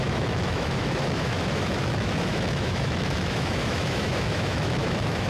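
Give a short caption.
Space Shuttle Main Engine (RS-25, liquid-hydrogen/liquid-oxygen) on a static test firing.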